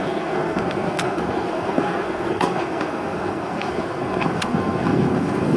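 Tennis ball being struck by rackets and bouncing on a dirt court during a rally: four sharp pops, roughly one and a half to two seconds apart, over a steady outdoor background.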